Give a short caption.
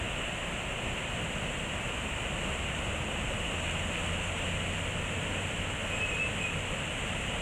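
River in heavy flood rushing and churning through a bridge arch: a loud, steady rush of turbulent water.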